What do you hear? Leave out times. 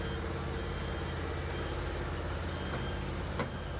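Wirtgen W1900 cold milling machine's diesel engine running steadily under load, with a backup alarm beeping over it in short, evenly spaced beeps.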